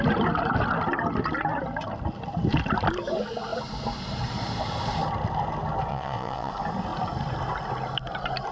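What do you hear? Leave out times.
Underwater sound of a scuba diver's exhaled bubbles rushing and gurgling out of the regulator.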